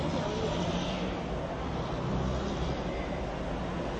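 Steady city street noise: a low traffic rumble with a faint murmur of voices.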